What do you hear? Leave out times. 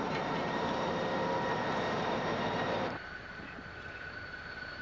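Diesel locomotives rolling past close by: engines running and steel wheels rolling over the rails.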